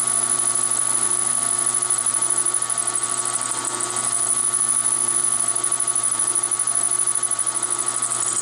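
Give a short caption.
Benchtop milling machine running.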